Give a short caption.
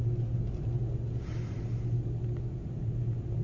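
Hyundai Elevator passenger car climbing between floors: a steady low hum and rumble of the moving car heard from inside the cab.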